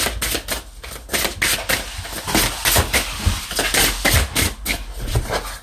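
A deck of fortune-telling cards being shuffled by hand: a quick run of card flicks and slaps with a rustle of sliding cards in the middle.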